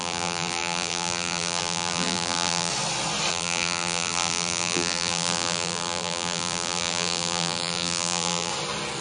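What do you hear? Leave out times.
Electric sheep-shearing handpiece running steadily as its comb and cutter clip the fleece off a sheep.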